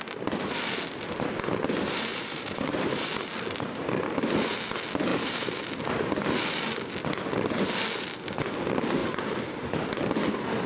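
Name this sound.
firework cake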